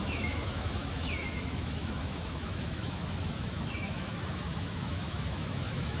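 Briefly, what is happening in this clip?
Steady, loud rushing noise.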